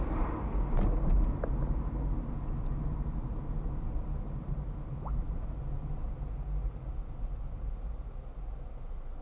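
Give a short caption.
Car driving through city streets heard from inside the cabin: a steady low engine and road rumble with a few short knocks from bumps.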